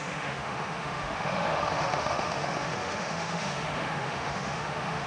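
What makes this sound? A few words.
diesel train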